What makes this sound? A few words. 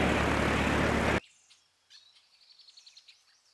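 aircraft engine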